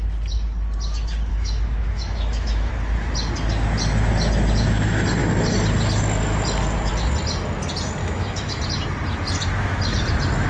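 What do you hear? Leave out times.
Small birds chirping in quick, repeated short calls over a steady low hum.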